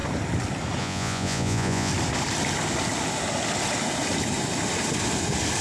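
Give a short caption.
Ocean surf washing and breaking in the shallows, a steady hiss of foaming water.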